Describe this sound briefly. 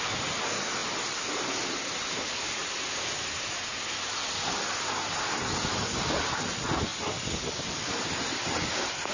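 High-pressure car-wash spray wand blasting rinse water onto a car's wheel and body: a loud, continuous hiss of the water jet that swells and dips as the spray sweeps across the surfaces.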